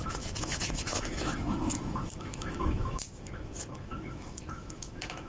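Lint-free wipe rubbed over a gel-coated plastic nail tip to wipe off the sticky layer: faint scratchy rubbing, then a sharp click about three seconds in, and a few small ticks near the end.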